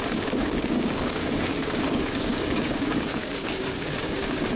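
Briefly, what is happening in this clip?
iScooter iX5 off-road electric scooter riding over a gravel and leaf-strewn trail: a steady rush of tyre noise and rattling over the stones.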